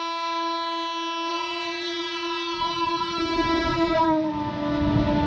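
Electric freight locomotive's horn held in one long continuous blast as it approaches at speed, its pitch dropping about three-quarters of the way in as the locomotive passes. The rumble of the train running on the rails builds from about halfway through.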